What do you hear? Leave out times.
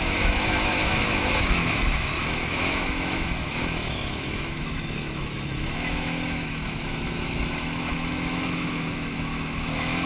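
Quad ATV engine running at a steady pace along a rough trail, its pitch dipping and rising briefly a few times as the throttle is eased and reapplied, over constant rushing noise.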